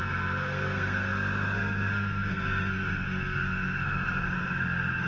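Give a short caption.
Hobby Stock dirt-track race car's engine at racing speed, heard from inside the cockpit, its pitch rising and falling again and again as the throttle comes on and off around the laps.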